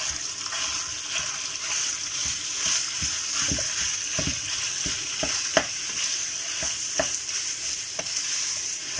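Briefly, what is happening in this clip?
Raw ground pork sizzling in a hot frying pan while a wooden spatula breaks it up and stirs it.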